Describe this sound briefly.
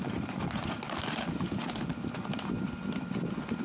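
Parcel being unpacked by hand: plastic wrapping and a cardboard carton rustling and crackling, with many scattered clicks and taps.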